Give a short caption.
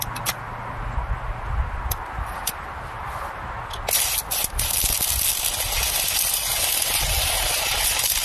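Stick-welding (SMAW) arc on steel: a few light clicks.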